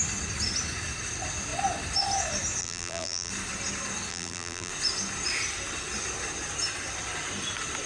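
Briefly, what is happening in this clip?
Several birds chirping, with two short runs of lower cooing calls, over a steady low rumble of outdoor background noise.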